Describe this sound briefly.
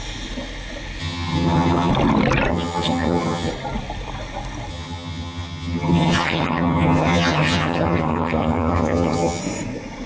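Scuba diver's exhaled breath bubbling out of the regulator, heard underwater.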